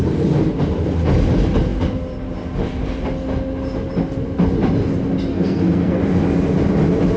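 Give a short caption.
Hankyu 8200 series electric train heard from on board, its wheels clacking over points and rail joints.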